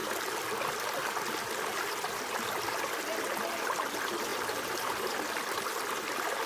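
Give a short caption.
Shallow creek running over rocks and small cascades: a steady, unbroken rush of flowing water.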